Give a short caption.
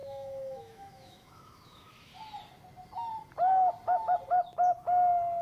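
Zebra dove (perkutut) singing.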